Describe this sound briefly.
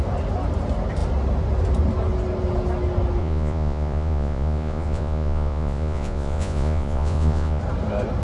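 Cabin noise on the lower deck of an Alexander Dennis Enviro500EV battery-electric double-decker bus cruising through a road tunnel: a steady heavy low rumble from the road and tunnel, with no engine, a faint steady whine and scattered light rattles and clicks from the bodywork.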